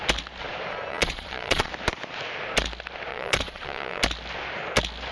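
AR-15 carbine fired in a steady string of single shots, about eleven in all, one every half to three-quarters of a second. The shots are very loud and close, with the rifle-mounted camera right beside the muzzle, and a continuous rough noise fills the gaps between them.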